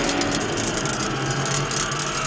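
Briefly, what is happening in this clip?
Loud, steady, engine-like droning noise with a low hum underneath.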